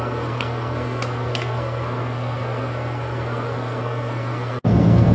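Wall-mounted hotel hair dryer running with a steady hum and airy rush. About four and a half seconds in, the sound cuts abruptly to louder road and engine rumble inside a truck cab.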